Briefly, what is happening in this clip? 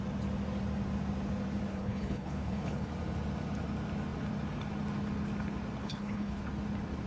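Steady low engine hum.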